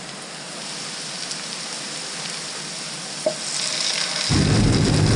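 Raw chicken pieces dropped into a hot frying pan of sautéed garlic, onion and ginger. A short click as the first piece lands, then oil sizzling that swells and turns loud about two-thirds of the way through as more chicken goes in.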